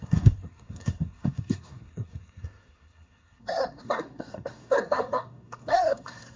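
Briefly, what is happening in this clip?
Cat vocalisations: low, rapid rumbling for the first part.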